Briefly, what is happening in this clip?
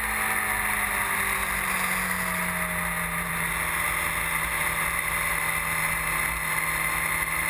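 Motorcycle engine pulling at road speed, with heavy wind rush over the onboard microphone.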